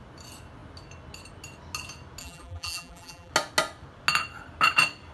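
Steel spoon clinking against a ceramic plate as spices are scraped off it into a steel chopper bowl: a run of short ringing clinks, the loudest in the second half.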